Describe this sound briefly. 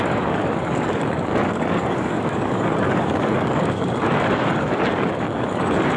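Steady wind rush buffeting the microphone while riding along a road on a moving two-wheeler, with road and vehicle noise mixed in.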